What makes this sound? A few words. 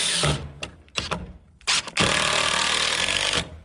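cordless drill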